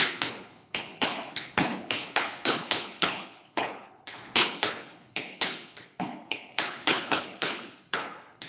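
Tap shoes striking a hard dance floor in a steady run of sharp taps, about three a second, as the dancer repeats a Conestoga tap step of steps and hops.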